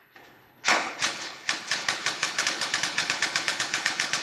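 Airsoft rifle firing on full auto: a short burst about a second in, then a steady stream of rapid shots that keeps going.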